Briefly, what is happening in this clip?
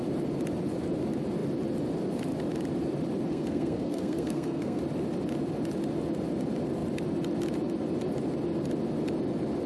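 Steady low drone of a jet airliner's passenger cabin in flight, engine and airflow noise heard from inside, holding an even level throughout.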